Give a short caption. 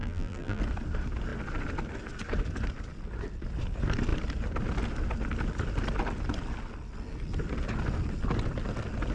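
Canyon Spectral 29 full-suspension mountain bike riding fast down a dirt singletrack: continuous tyre roar over dirt and leaves, with constant small clicks and knocks of the chain and frame rattling over roots and rocks, under heavy wind noise on the chest-mounted microphone.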